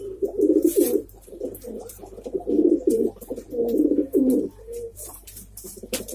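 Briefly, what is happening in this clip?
Domestic pigeons cooing.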